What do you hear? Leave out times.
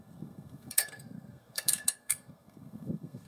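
Steel wrench and nuts clinking on a galvanized fence bracket as nuts are tightened onto concrete anchor bolts.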